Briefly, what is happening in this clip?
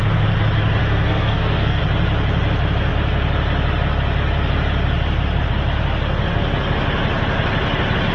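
Peterbilt truck's diesel engine idling steadily, heard from inside the cab.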